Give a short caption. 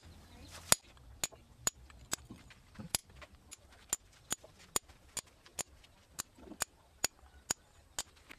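A hand hammer tapping a small steel chisel, cutting a decorative pattern into a steel axe blade on a stake anvil.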